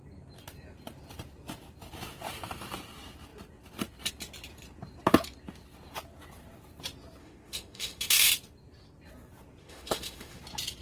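Box cutter slicing through packing tape on a cardboard shipping box in two longer cuts, among sharp clicks and knocks of the knife and box. The cardboard flaps open and packing rustles near the end.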